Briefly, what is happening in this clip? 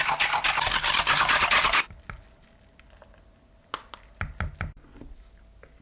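Kitchen utensils working against a plastic mixing bowl.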